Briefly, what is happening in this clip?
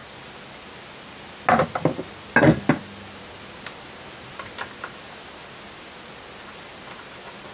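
Plastic hammer tapping a tight-fitting plastic standoff down onto a binding post: a few single knocks.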